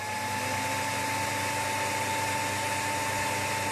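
Cooling fans of a homebrew 1 kW VHF linear amplifier, just switched on, finishing spinning up and then running steadily. The sound is a whoosh of air with one steady whine that levels off early on.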